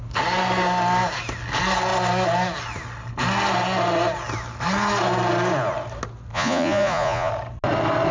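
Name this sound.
stick blender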